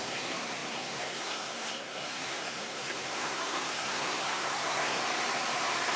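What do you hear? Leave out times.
Model railway trains running: the steady whirr of small electric locomotive motors and the rattle of wheels on the rails.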